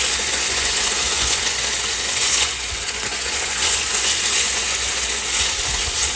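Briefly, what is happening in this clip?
Potato sticks frying in oil in a pan, a steady sizzle, while a spatula stirs and turns them with a few soft scrapes and knocks against the pan.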